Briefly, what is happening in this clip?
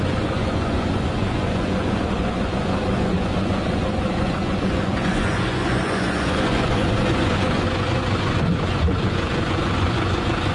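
Toyota Hilux 3.0 D-4D four-cylinder turbodiesel running under test on a chassis dynamometer, its tyres spinning the steel rollers. The engine and roller noise stay loud and steady, with whining tones that change several times through the run.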